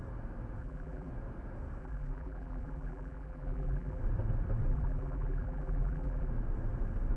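Steady road noise of a car cruising at about 65 mph on a freeway, heard inside the cabin: a low rumble of tyres with a hiss above it, getting somewhat louder a few seconds in.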